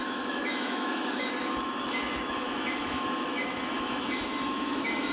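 Three-rail O-gauge model train running along the track, heard from on board: a steady running noise of its motor and wheels on the rails. Short high tones repeat about every three-quarters of a second.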